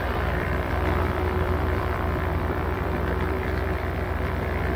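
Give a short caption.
Paramotor engine and propeller running steadily in flight, a constant drone with a deep hum, mixed with wind noise.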